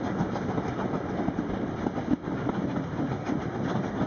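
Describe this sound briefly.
Passenger coaches of a steam-hauled train running at speed, their wheels clattering over the rails, with wind rushing past the open carriage window.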